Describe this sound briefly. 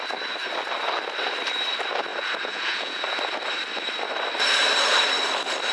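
Kawasaki T-4 jet trainers' twin turbofan engines running as they taxi, a steady high whine over a rushing roar.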